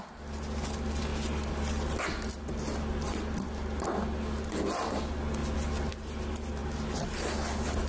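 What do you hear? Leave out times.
Tarot cards being shuffled and handled by hand: irregular swishes, slaps and clicks of the cards, over a steady low room hum.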